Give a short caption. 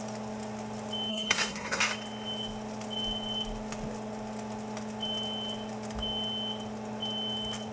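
Steady electric hum of a kitchen range-hood fan.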